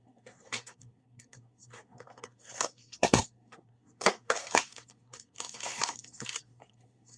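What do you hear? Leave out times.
Clear plastic wrap on a box of hockey cards being torn off and crinkled in the hands, in short irregular crackling bursts.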